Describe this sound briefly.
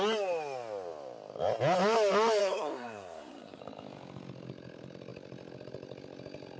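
Woods-ported Stihl MS400C two-stroke chainsaw finishing a cut at full throttle.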